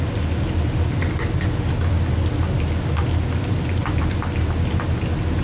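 Cats chewing raw meat nuggets from a shared platter. Scattered small, sharp clicks and crackles of eating sound over a steady low hum.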